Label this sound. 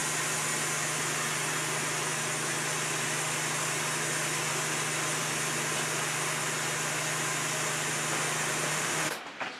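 steam locomotive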